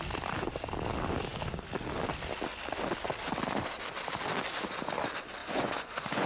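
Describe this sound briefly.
Lego train locomotive ploughing through deep snow on its track: crackling and crunching of snow packed against the train, with its small electric motor running.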